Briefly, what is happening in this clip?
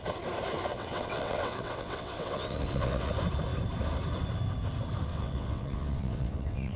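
Electric motors of a radio-controlled Avios C-130 Hercules model airplane whining in flight.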